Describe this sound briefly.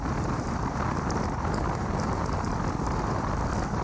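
Steady rush of wind over a car-mounted camera's microphone as a 2006 Mini Cooper S drives along at speed, with the car's engine and tyre noise underneath.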